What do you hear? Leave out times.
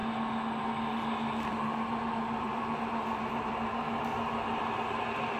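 1/14 Tamiya RC truck driving, its sound unit playing a steady simulated truck-engine hum through a small speaker.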